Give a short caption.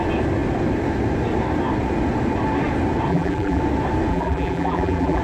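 Hankyu 7000 series electric train running at speed, heard from inside the car.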